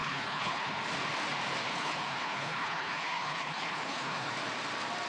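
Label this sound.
crowd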